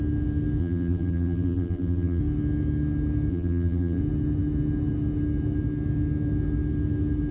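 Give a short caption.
Boeing 757-300 cabin noise in the climb just after takeoff: the turbofan engines running at climb power, heard through the fuselage as a steady loud rumble with a constant low hum tone.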